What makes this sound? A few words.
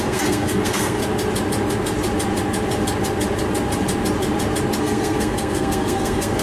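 locomotive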